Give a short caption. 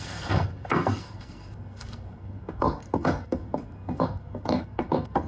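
Kitchen handling sounds.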